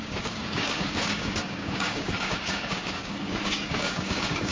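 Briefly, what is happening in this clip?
Pakistan Railways passenger coaches rolling past close by, with a steady clickety-clack of wheels over the rail joints made of many sharp metallic clicks, over a steady low hum.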